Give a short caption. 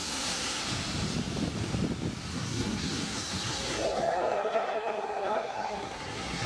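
Victorian Railways K class steam locomotives working, with a steady hiss and rush of steam and running noise.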